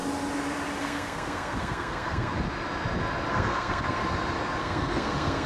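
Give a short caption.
SNCF BB 22200 electric locomotives passing close.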